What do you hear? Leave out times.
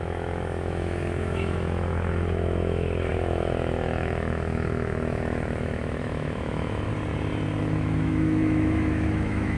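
Motorcycle engine running close by, its pitch swelling slightly a couple of times.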